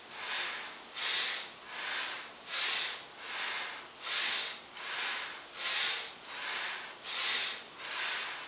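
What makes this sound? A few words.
breathing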